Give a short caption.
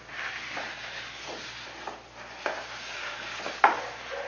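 Developer solution sloshing and swishing in a tub as a large sheet of photographic paper is pushed back and forth through it by gloved hands, in uneven swells with a few small knocks against the tub.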